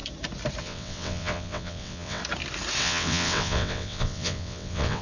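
Handling noises from a car-seat food tray being lifted and pushed into place behind the seat: scattered clicks and rustling, with a few low thumps from about three and a half seconds in as it catches on something in the way.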